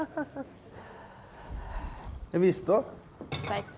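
Short bursts of voices, with faint kitchen handling in the gaps as pasta is tipped from a frying pan onto a plate.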